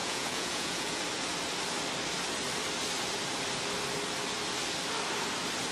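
Steady machine noise from a 315-ton hydraulic press's pump unit running idle, an even hiss with a faint steady hum and no change or impacts.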